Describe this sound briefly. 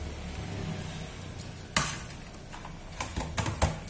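Metal tongs clicking and tapping as fried tempeh pieces are picked up and set into thin plastic food containers: a dozen or so irregular sharp clicks.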